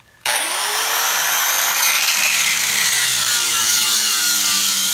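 Corded angle grinder, fitted with what the owner thinks is a masonry cutting wheel, switching on about half a second in. Its whine rises as the motor spins up, then it runs steadily, grinding through the steel shell of a 1999 GMC Yukon's stock muffler.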